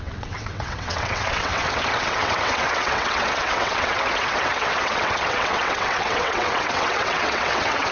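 A large open-air crowd bursts into applause about half a second in, after a hushed stretch. The applause swells quickly and then holds as dense, sustained clapping.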